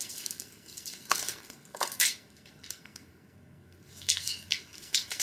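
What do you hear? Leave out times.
Irregular crinkling and rustling in short scattered bursts, some sharper than others.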